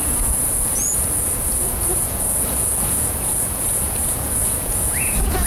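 Steady high-pitched insect buzz, pulsing about twice a second. There is one short falling chirp about half a second in, three short chirps near the end, and a low rumble that starts near the end.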